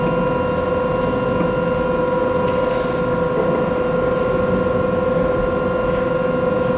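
Steady machine hum: one constant mid-pitched tone with fainter higher tones above it, over a low rumble, unchanging throughout.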